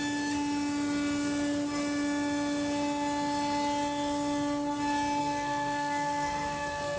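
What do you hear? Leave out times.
CNC wood router's high-speed spindle running with a steady high whine and overtones, over a low rumble of machining.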